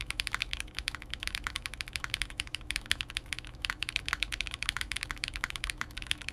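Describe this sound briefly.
Fast, continuous typing on a custom SPACE65 R3 mechanical keyboard with an FR4 plate, lubed and filmed 桃夭 (Taoyao) switches and GMK Modern Dolch keycaps.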